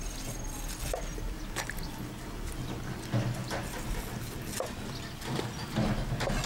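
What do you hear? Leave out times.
Cleaver chopping a banana flower on a wooden chopping board: a quick run of knocks.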